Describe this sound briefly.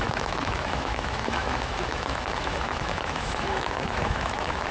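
Rain pattering: a steady hiss full of irregular small taps of drops landing near the microphone.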